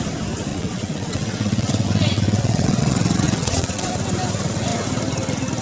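A motor vehicle's engine rumbling as it passes, loudest from about two seconds in until nearly four seconds, with a brief chirp in the middle.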